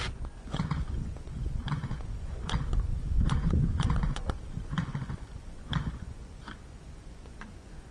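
Dry brush crackling and twigs snapping, with dull footfall thuds, as a dirt bike is pushed uphill by hand through scrub; a cluster of sharp snaps comes about two and a half to four and a half seconds in. No engine is heard.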